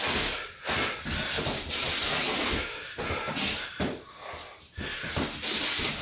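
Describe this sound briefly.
A boxer's short, sharp exhalations, one with each punch thrown while shadowboxing hooks with ducks, coming in irregular quick clusters with brief pauses between.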